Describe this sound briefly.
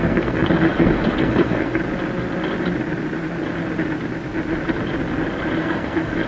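Citroën C2 VTS rally car's 1.6-litre four-cylinder petrol engine running hard, heard from inside the stripped cabin. Tyre and gravel noise from the loose road surface runs under it, with many short rattles and hits.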